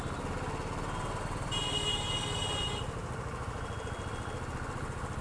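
Royal Enfield Classic 350's single-cylinder engine running steadily at low riding speed, its firing pulses even and unbroken. About one and a half seconds in, a high-pitched horn sounds for about a second.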